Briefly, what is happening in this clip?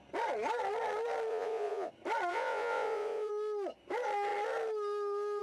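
A dog howling. Faint whines come first.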